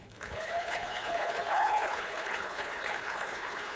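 Audience applause that breaks out about half a second in and holds steady, with one drawn-out cheer rising over it in the first couple of seconds.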